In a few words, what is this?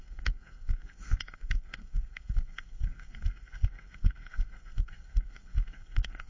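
running footsteps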